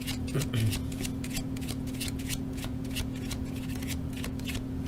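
A deck of tarot cards being shuffled by hand: many light, quick, irregular card flicks and clicks, faint, over a steady low hum.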